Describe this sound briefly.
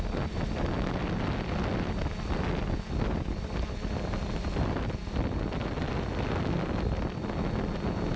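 A motor running at a steady speed.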